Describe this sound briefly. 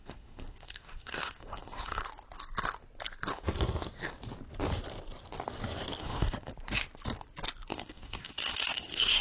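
Crunching and chewing of crisp cassava chips close to the microphone, a steady run of small crackles broken by a few much louder crunches spread through.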